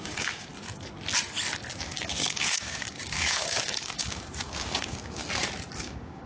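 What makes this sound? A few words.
foil wrapper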